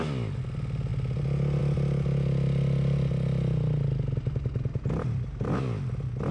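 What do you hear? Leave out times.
2008 Yamaha YZ250F four-stroke single dirt bike being kick-started: several knocking kicks.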